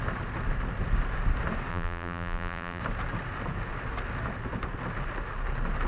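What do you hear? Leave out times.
Rain pattering on a car's roof and windscreen, heard from inside the cabin over the low rumble of the car driving.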